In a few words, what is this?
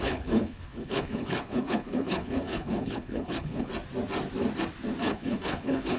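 rasp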